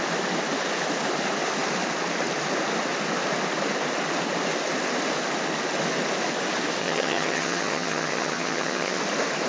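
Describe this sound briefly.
The Garona river's flowing water rushing steadily.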